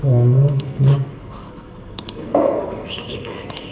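A man's low, wordless voice in the first second, then a few clicks on a laptop, several of them in quick pairs.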